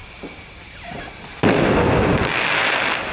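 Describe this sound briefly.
Firework rockets bursting in the air.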